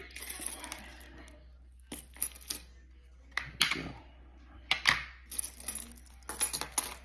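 Handling noise, then clusters of sharp light clicks and clinks as a small plastic key fob and its tiny screw are handled on a granite countertop, roughly once a second.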